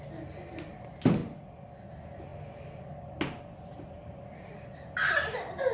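Folding plastic play-yard panels knocking sharply twice as a toddler pushes and leans on them, over a steady hum. Two short falling squeals follow near the end.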